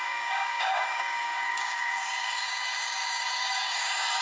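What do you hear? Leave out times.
Hollowing tool cutting inside a spinning sycamore box on a wood lathe: a steady scraping hiss over a faint steady whine.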